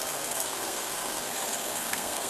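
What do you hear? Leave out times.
Steady, even rain falling on leaves and a water surface, with a few slightly louder single drops standing out.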